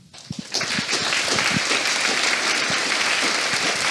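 Audience applauding: a few scattered claps about half a second in, then steady applause.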